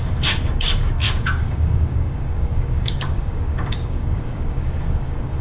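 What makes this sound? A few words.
ratchet wrench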